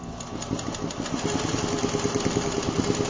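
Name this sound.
sewing machine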